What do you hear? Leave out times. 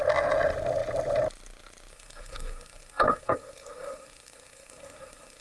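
Speargun fired underwater.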